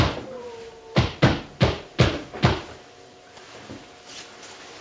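Pillow blows landing on a person lying on a bed: six soft thumps in quick succession over about two and a half seconds, then they stop.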